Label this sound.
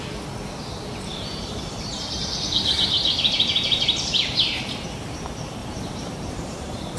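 songbird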